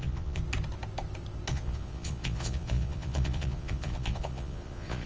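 Typing on a computer keyboard: a run of quiet, irregular key clicks as a password is entered.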